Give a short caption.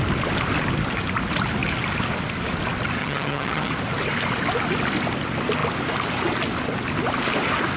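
Single-turboprop Air Tractor AT-802 Fire Boss air tankers droning as they fly past, with wind noise on the microphone.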